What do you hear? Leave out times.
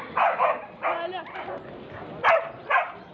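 Dogs barking repeatedly in short runs of barks, with people talking around them.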